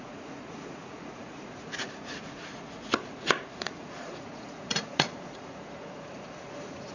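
Chef's knife cutting through a dragon fruit on a plastic cutting board, the blade knocking against the board several times in short sharp taps.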